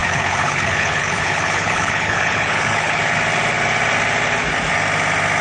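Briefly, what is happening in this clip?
Eicher 485 tractor's three-cylinder diesel engine running hard and steady under heavy load, straining to drag a sand-laden trolley stuck in loose sand with its front wheels lifted off the ground.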